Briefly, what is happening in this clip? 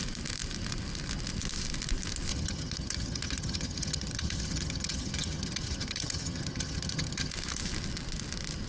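Bonfire crackling: a dense, irregular run of small pops and snaps.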